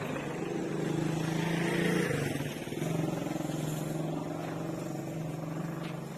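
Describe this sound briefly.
A vehicle running close by.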